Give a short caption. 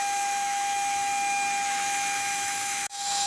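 iBELL SG80-27 floor-based HVLP spray gun running and spraying paint: a steady hiss of air and paint mist over a constant high whine from its blower motor.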